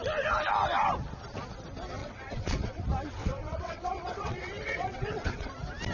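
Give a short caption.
Rugby referee's whistle.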